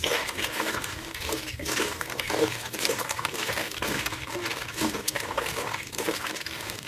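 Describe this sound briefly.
Water splashing and sloshing in a metal pot as red shallots are washed by hand.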